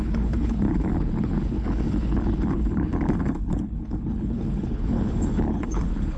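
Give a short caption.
Road traffic on a busy city street heard from a moving bicycle, under a loud, steady low rumble of wind on the bike-mounted camera's microphone, with scattered short knocks and rattles.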